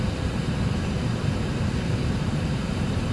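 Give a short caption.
Airbus A320 airliner cabin noise, played as the unattenuated reference with no earbuds: a steady rushing drone, heaviest at the low end, with a faint steady tone running through it.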